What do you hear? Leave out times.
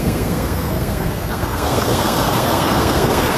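Ocean surf breaking and washing up the beach, with wind rumbling on the microphone.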